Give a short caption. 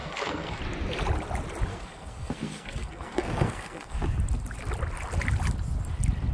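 Paddle strokes splashing in the water from a small hand-paddled boat.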